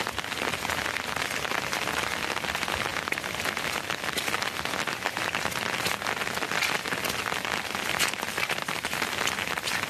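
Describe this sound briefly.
Steady rain falling on a surface: an even hiss of drops with many small, sharp taps throughout.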